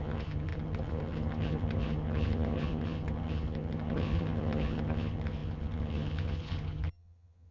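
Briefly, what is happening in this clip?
Subaru Forester's turbocharged flat-four engine revving hard under acceleration, heard from inside the cabin.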